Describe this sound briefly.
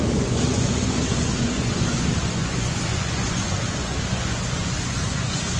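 Steady wind noise on the microphone: a low, even noise under a constant hiss, with no clear calls.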